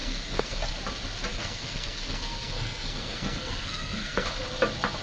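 Diced carrots, onion, tomato and green peas sizzling steadily in hot oil in a nonstick pan, with scattered short crackles.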